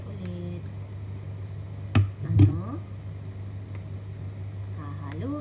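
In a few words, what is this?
wooden spoon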